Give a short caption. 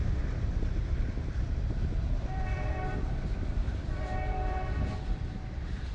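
Freight train cars rolling past with a heavy steady rumble.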